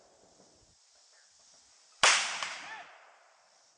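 A single rifle shot about two seconds in, a sharp crack followed by an echo that dies away over about a second. The first second holds the fading echo of the shot before.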